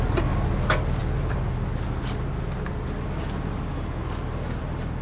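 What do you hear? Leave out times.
Steady low hum of an idling diesel truck engine that slowly gets quieter, with light irregular ticks and scuffs of footsteps on pavement.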